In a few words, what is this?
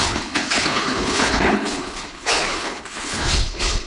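skimming blade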